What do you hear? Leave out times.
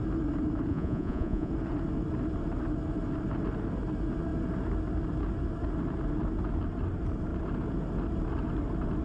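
Steady wind and road noise of travel at speed on a moving camera, with a droning hum that holds throughout.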